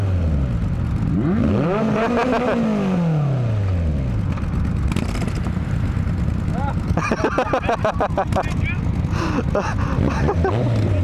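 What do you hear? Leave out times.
Motorcycle engines running steadily.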